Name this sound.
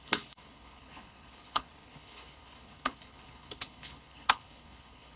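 slime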